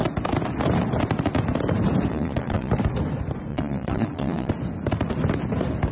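Fireworks display: aerial shells bursting in a fast, irregular string of sharp bangs, several a second, over a continuous low rumble.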